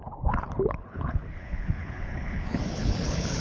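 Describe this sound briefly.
Waterfall pouring into a turbulent canyon pool, a steady rushing of water heard close up at the water's surface.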